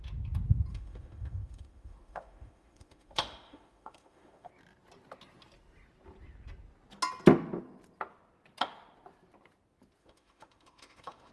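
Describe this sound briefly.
Scattered metallic clicks, clinks and knocks of hand tools and engine parts being handled during engine assembly, with a rubber intake hose being pushed onto its fitting.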